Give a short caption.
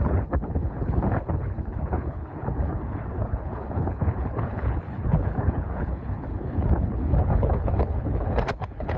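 Jet engine roar from a Boeing 737 MAX 8's CFM LEAP-1B turbofans as the airliner passes low overhead on final approach, mixed with heavy wind buffeting on the microphone. The sound is a loud, steady rushing rumble.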